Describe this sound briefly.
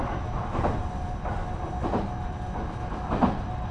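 JR East E129-series electric train (motor car KuMoHa E128-114) running at steady speed.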